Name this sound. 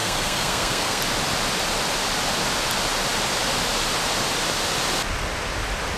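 ambience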